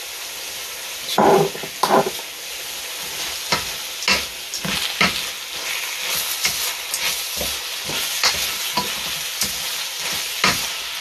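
Wooden spoon stirring and scraping rice and vegetables in a metal sauté pan over a light sizzle, the rice being sautéed dry before the water goes in. Irregular knocks of the spoon against the pan, the loudest two close together about one and a half seconds in.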